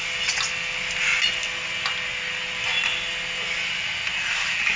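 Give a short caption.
Gathia deep-frying in hot oil: a steady sizzle.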